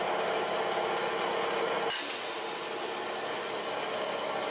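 Bandsaw running and ripping a thin dark hardwood strip against the fence, a steady machine hum. About two seconds in there is a click and the sound drops a little, as the cut ends and the saw runs on unloaded.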